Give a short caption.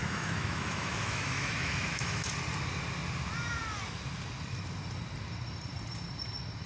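Steady low background rumble and hiss.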